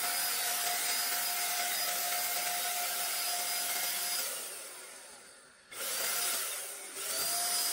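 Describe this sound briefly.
Handheld electric paint sprayer running steadily with a whirring whine as it sprays finish.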